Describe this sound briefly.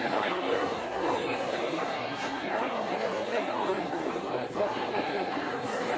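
Crowd chatter: many people talking at once in a large banquet hall, a steady hubbub of overlapping voices.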